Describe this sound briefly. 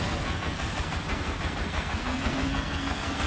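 Heavy diesel construction machinery running with a dense, steady low rumble.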